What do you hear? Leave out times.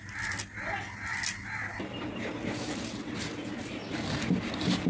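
Hands tossing sliced vegetables in a bowl.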